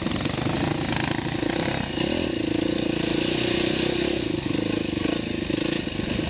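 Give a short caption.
Dirt bike engine running on a rough trail, heard up close from the rider's own bike, its revs rising and falling over and over with throttle changes.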